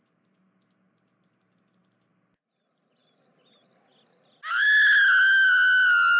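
A girl's high-pitched scream, held for about two seconds and ending in a sharp downward drop.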